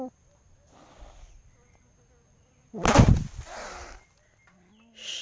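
A trapped domestic cat gives one short meow, rising then falling in pitch, near the start. It is followed by several bursts of noise, the loudest just past halfway with a heavy thump at its start.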